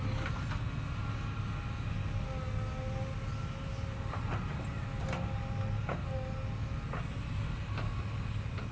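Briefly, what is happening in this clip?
JCB backhoe loader's diesel engine running steadily under load as the backhoe digs. A hydraulic whine wavers in pitch with the arm's movements.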